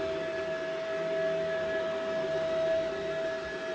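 Shark upright vacuum cleaner running over an area rug, its motor holding a steady whine over the rush of suction.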